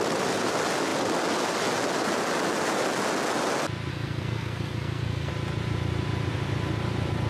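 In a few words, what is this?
vehicle engine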